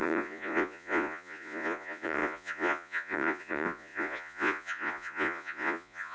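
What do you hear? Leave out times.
Hard freezer ice being bitten off a block and chewed with the mouth close to the microphone.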